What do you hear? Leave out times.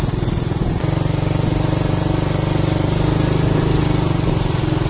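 Motorcycle engine running steadily while riding along a rough dirt road.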